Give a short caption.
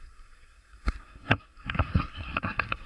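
Knocks and bumps of a GoPro action camera's waterproof housing being handled and lowered into a garden pond, with water sloshing as it goes under.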